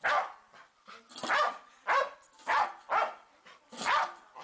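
Boxer dog barking repeatedly: about six loud barks, spaced half a second to a second apart.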